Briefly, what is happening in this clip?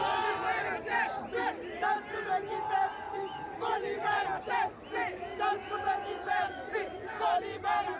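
A crowd of cricket fans shouting and cheering in celebration, many voices yelling at once.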